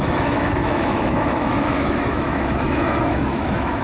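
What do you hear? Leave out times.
Street traffic ambience.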